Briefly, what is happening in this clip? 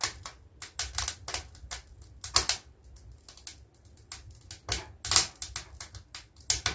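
Wood fire crackling inside a Harvia wood-burning stove.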